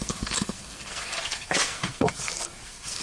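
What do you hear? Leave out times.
Chopped vegetables sizzling loudly in a hot wok.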